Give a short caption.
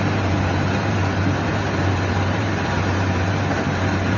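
Steady hum and whir of running machinery, with a strong, constant low hum underneath and no change in level.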